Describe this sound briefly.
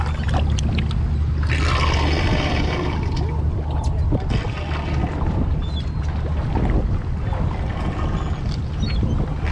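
Steady low drone of the fishing boat's engine, with stretches of rushing, splashing water noise over it.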